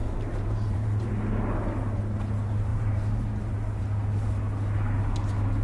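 Steady low rumble of outdoor background noise, with a couple of faint sharp knocks near the end.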